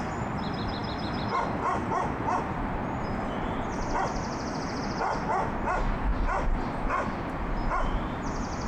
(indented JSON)
{
  "title": "Mountain blvd. Oakland",
  "date": "2010-03-16 04:24:00",
  "description": "Bear, Joey and Little Girl barking for who-knows-what reason. of course rooster Barney needs to be a part of it too",
  "latitude": "37.79",
  "longitude": "-122.18",
  "altitude": "99",
  "timezone": "US/Pacific"
}